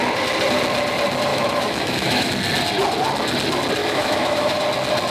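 Blackened death metal band playing live: heavily distorted electric guitars and fast drumming make a loud, dense, unbroken wall of sound that cuts in suddenly at the start.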